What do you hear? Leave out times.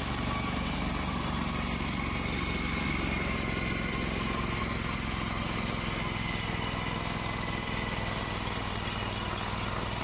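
Kohler CH730S 25 hp V-twin engine of a garden tractor running steadily under load while its front-mounted Simplicity snowblower clears deep snow.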